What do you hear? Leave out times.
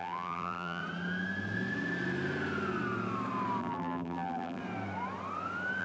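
A fire engine's engine running, with two short steady high tones early on.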